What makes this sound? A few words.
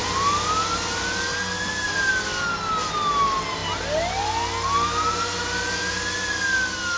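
police siren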